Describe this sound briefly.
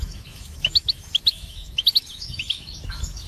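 European goldfinch singing: a continuous run of quick, high twittering chirps and trills, broken by short pauses.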